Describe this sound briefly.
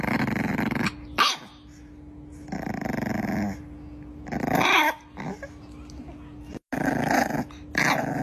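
Bulldog puppy growling in a string of short, irregular bursts, about a dozen in all, a few rising into sharp little yaps. A faint steady hum runs underneath.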